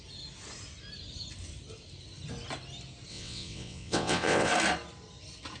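Aluminium sheet panels from a Fronius solar inverter's case being handled and set down, clattering. Faint shuffling comes first, then a burst of loud metallic clanks about three and a half seconds in.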